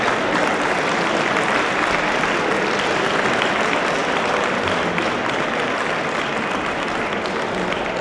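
Audience applauding steadily, the applause slowly fading away.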